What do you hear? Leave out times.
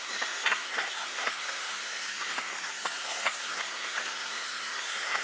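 Steady rushing noise aboard a small river ferry under way on choppy water.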